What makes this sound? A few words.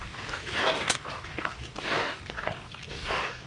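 mud splashing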